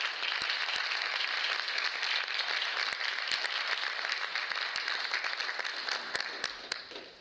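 Audience applauding, fading out about six and a half seconds in.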